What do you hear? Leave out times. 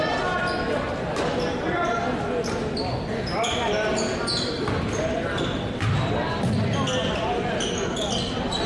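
Many voices of a gym crowd and players talking and calling out, echoing in the large hall, with a basketball bouncing on the hardwood court.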